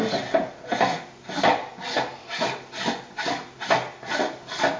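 Starizona Hyperstar assembly being threaded by hand onto the front of a Celestron Edge HD telescope. Each twist of the hand gives a short rasping rub, about two a second.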